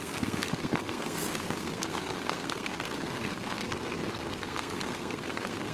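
Rain falling on a Hilleberg tent's nylon flysheet, heard from inside the tent: a steady hiss with many small, irregular drop ticks.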